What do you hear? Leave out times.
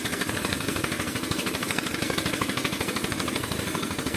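An engine running steadily with a fast, even chugging, over sand-and-water slurry gushing from a pump pipe into a dump truck's bed and draining out over the tailgate.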